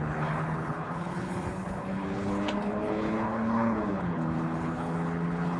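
An engine running, its pitch climbing steadily and then dropping sharply about three and a half seconds in before holding steady, like a vehicle accelerating and shifting up a gear.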